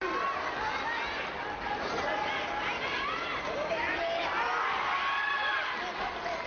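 Crowd of spectators shouting and calling out over one another, many voices at once. The sound cuts out completely for a split second just after the start.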